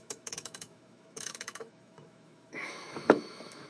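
Ratcheting screwdriver clicking in quick runs as a screw is driven into a plastic door-handle mounting plate. Near the end comes a short rustle and one sharp knock, the loudest sound.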